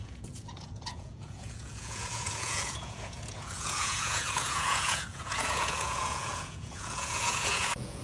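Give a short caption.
Long-handled float scraping over wet concrete in several drawn-out strokes.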